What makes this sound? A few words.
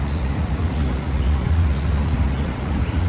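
footsteps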